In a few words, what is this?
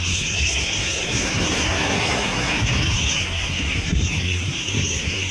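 ocean waves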